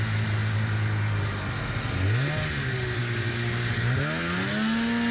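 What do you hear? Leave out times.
2004 Polaris RMK 800 snowmobile's two-stroke twin running under way, revving up and easing off several times with the throttle.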